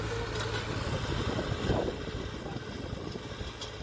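Orient Bull Power 565 Extra tractor's engine running under load as it pulls an 18-disc harrow through dry soil: a steady drone that grows a little fainter after about two seconds.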